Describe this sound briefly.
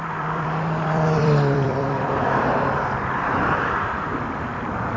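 Road traffic passing on a highway.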